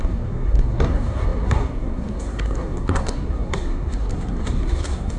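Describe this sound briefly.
Irregular small clicks and taps of fibre-optic patch cable connectors and plastic LNB housings being handled and plugged, over a steady low hum.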